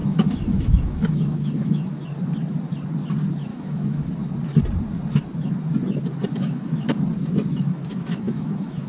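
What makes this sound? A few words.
vehicle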